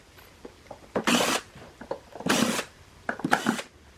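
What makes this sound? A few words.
cordless drill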